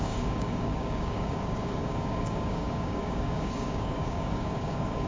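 Steady background hum and hiss of room noise, with a thin constant tone running through it and a few faint ticks.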